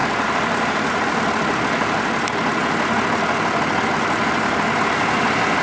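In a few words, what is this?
tractor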